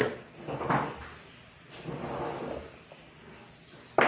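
Handling noises from a smartphone's cardboard retail box being picked up and moved on a table: a couple of knocks, a sliding scrape, then one sharp, loud knock near the end.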